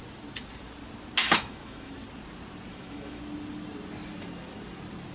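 Handling noise as a tape measure is taken off a coarse black scourer pad and the pad is handled: a few light clicks, then one short loud rasp a little under one and a half seconds in, followed by soft rustling, over a steady low hum.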